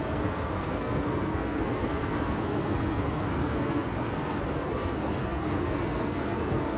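MTR M-train running at steady speed through a tunnel, heard from inside the car: a steady, loud rumble of wheels on rail with a constant hum.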